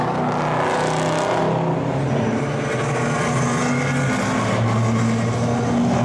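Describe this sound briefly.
Racing cars accelerating hard past one after another, their engines loud and continuous, the pitch sliding as each car goes by.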